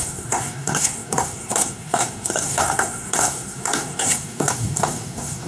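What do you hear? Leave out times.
Metal spoon stirring and scraping dry-roasting poppy seeds around a stainless steel pan, with frequent clicks and scrapes of spoon on steel.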